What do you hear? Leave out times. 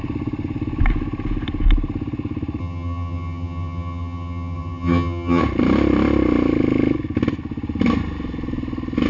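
Quad bike engine revving in surges and easing off as it rides a rough dirt trail, with the machine rattling and clattering over bumps.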